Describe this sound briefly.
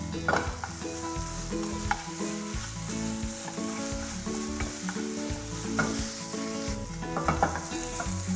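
Chicken mince and red curry paste sizzling in a frying pan, with a metal spoon scraping and clicking against the pan as the mince is stirred and broken up. A soft background tune runs underneath.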